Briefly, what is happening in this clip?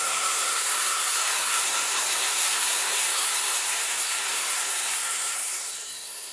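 Power tool fitted with a metal wire brush scrubbing rust off a car's wheel hub.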